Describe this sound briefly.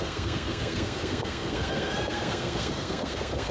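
Diesel passenger train running along the track, heard from an open window.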